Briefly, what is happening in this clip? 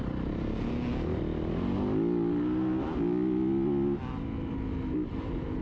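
Yamaha YZ450F four-stroke single-cylinder dirt bike engine running under load on a trail ride, its pitch rising and falling with the throttle.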